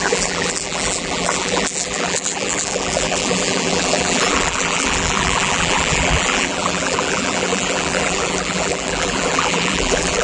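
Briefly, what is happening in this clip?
Steady rush of a stream.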